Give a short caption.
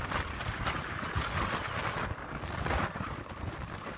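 Wind buffeting the microphone and water rushing and splashing against the hull of a Boston Whaler underway across choppy water, swelling in louder gusts now and then.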